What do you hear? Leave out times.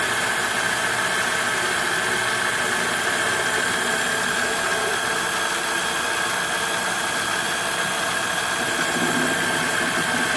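Sieg mini lathe running steadily under power, a steady high whine over a hiss, as the turning tool faces off the head of a steel M6 bolt spinning in the chuck.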